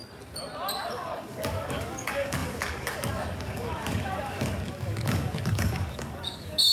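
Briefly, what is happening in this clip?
Basketball being dribbled and bouncing on a gym's hardwood floor, with short sharp sneaker and ball sounds and voices of players and spectators echoing in the hall.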